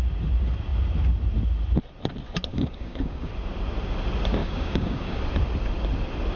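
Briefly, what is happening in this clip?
Cabin noise of a Jeep driving along a slushy street: a steady low rumble of road and engine, with a few knocks and clicks.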